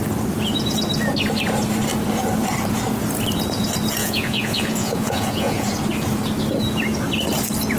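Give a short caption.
Cutlery and dishes clinking, scraping and knocking at irregular intervals, with a few sharper clinks that ring briefly.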